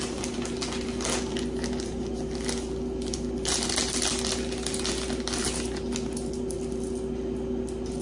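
Crinkling and rustling of the jewelry's packaging bag as it is handled, in several short spells, the busiest about three and a half to four and a half seconds in, over a steady low hum.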